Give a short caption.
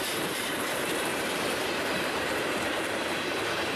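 Freight cars of a mixed train (tank cars, gondolas, boxcars) rolling past: a steady rumble and clatter of steel wheels on the rails, with thin high-pitched wheel squeal above it.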